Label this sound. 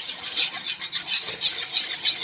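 spoon stirring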